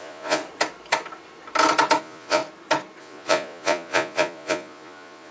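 A rotary switch knob, most likely the oscilloscope's time/division selector, turned click by click through its detents: about a dozen short, sharp clicks over roughly four seconds, several of them close together about one and a half seconds in.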